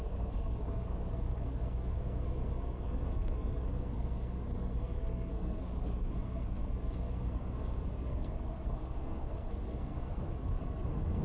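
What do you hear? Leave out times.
Car driving with a steady low rumble of engine and road.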